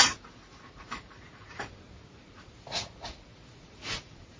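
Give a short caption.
Small screws clicking and tapping against a plastic blade cover and the mower's cutting disc as they are handled and set into the cover's holes by hand. Scattered light clicks.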